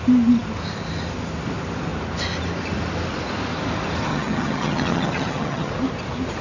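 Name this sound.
ambience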